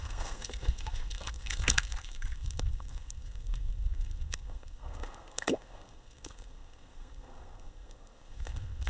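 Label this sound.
water splashing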